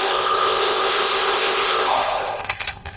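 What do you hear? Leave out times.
Black & Decker cordless drill driver with a screwdriver bit, spinning freely with no load. The trigger is pulled about a dozen times.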